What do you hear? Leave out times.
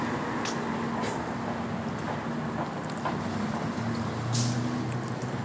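Road traffic on a city street.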